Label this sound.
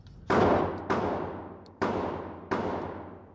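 pistol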